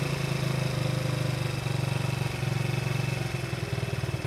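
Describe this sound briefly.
Zipp Vapor four-stroke scooter engine dropping in pitch.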